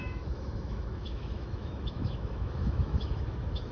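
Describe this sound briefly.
Distant train: a steady low rumble.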